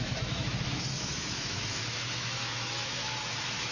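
Motorized rickshaw's small engine running, with a rapid low throbbing at first that settles into a steady hum about one and a half seconds in, amid street traffic noise.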